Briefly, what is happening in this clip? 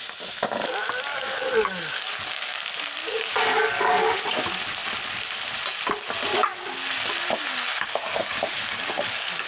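Meat frying and sizzling in a pot over a wood fire while a metal spatula stirs it, scraping and clicking against the sides of the pot.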